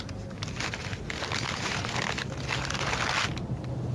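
Gift wrapping paper crinkling as a present is unwrapped by hand: a quick series of quiet rustles that stop about three and a half seconds in.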